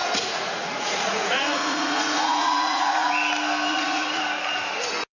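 Ice hockey play on a rink: sharp knocks of sticks, puck and boards, with voices calling over them and a long held tone in the middle, cutting off suddenly near the end.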